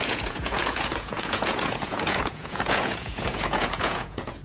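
Brown paper shopping bag rustling and crinkling as hands rummage inside it and shift it, a dense run of irregular crackles.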